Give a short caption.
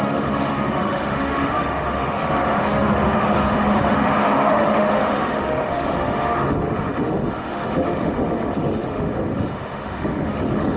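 NYPD police helicopter hovering overhead: a steady drone of rotor and turbine engine.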